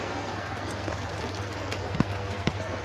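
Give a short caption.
Steady rain falling from a tropical storm, a constant hiss with a few sharp drip taps.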